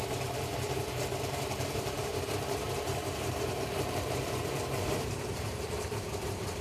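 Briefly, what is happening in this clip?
Off-road race truck engine being started.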